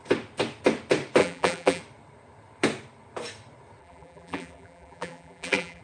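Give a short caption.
Knife chopping on a cutting board.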